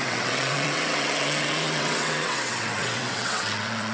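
Truck trial competition truck's diesel engine working hard as it crawls through deep mud. It revs up about a second in, drops back a little past the middle, and revs up again near the end.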